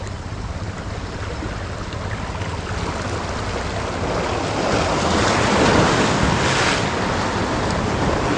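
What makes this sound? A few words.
ocean waves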